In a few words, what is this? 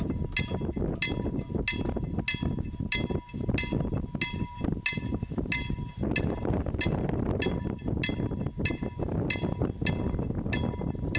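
crossing bell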